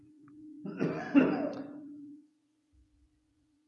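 A man clears his throat once with a short rough cough, about a second in, over a faint steady hum.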